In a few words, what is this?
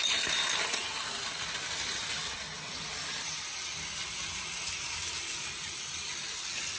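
toy train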